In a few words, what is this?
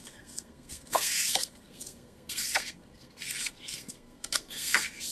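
book pages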